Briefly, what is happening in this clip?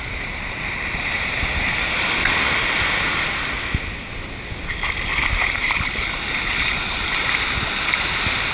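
Small waves washing up a sandy shore, swelling and easing.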